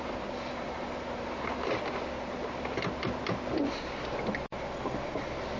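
A handful of short, sharp clicks and knocks, bunched between about one and a half and three and a half seconds in, over a faint steady background hum.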